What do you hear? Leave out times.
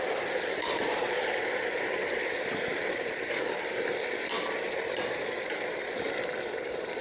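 Meat, onions and freshly added chopped tomatoes sizzling in hot oil in a pressure cooker pot while being stirred with a metal spoon. The spoon clicks against the pot several times.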